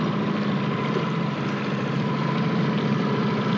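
Boat's outboard motor running steadily at trolling speed, an even hum.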